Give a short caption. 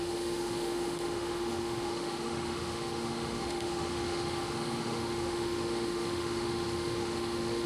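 Hydraulic power unit of a scrap metal baler running steadily: its electric motor and pumps hum with a few steady whining tones.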